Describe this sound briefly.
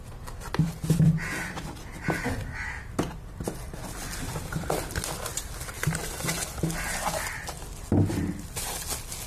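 Unboxing handling noise: a cardboard box, a paper leaflet and plastic packaging rustling and crinkling, with scattered clicks, taps and a few louder knocks as a clock and its cable are taken out and set down.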